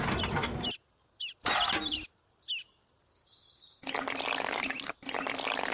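Wet cement slurry pouring and splattering in several bursts of about a second each, with short gaps between.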